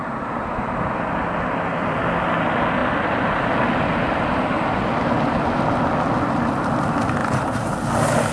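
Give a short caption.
A Ford Fairlane with a fuel-injected 5.0-litre 302 Windsor V8 drives toward the listener, its engine and tyre noise growing steadily louder.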